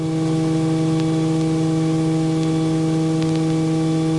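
Steady electrical hum with a layer of hiss, as heard through an aircraft intercom or headset audio feed. It fades in over the first half-second and then holds level, with a few faint ticks.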